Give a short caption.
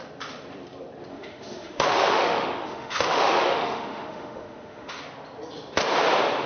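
Rifle shots fired at irregular intervals, some singly and some in quick pairs and strings, about two dozen in all.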